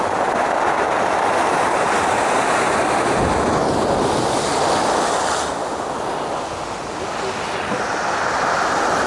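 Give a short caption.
Storm surf: big sea waves breaking and washing up the shore.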